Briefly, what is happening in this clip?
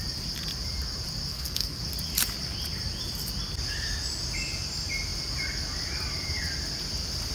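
A steady, high-pitched insect chorus drones throughout.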